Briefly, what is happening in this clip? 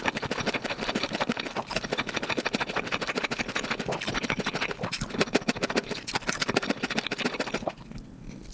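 Close-miked eating: chewing of spicy marinated pork and lettuce wraps, with crunching and wet mouth sounds.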